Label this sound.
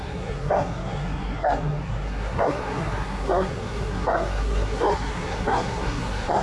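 dog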